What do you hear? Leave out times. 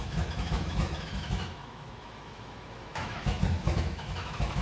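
Chrysler 440 big-block V8 with two four-barrel carburetors, revved by hand at the carburetor throttle linkage in two blasts.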